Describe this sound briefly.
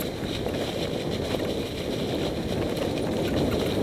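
Mountain bike riding down a singletrack covered in dry fallen leaves: tyres rolling through the leaves, with a steady rustle and small rattling clicks from the bike over the rough ground.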